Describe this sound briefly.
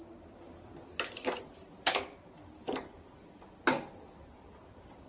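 Handling noises from a fabric top being turned over and held up by hand: about six brief rustles or knocks at irregular intervals.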